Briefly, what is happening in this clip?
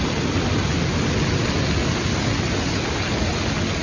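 Steady rushing hiss of water, even and unbroken.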